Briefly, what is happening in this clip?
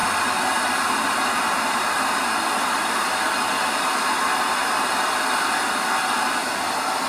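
A steady machine noise.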